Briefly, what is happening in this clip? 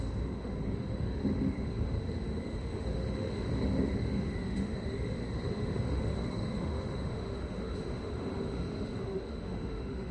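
SBB double-deck electric train running through a covered station.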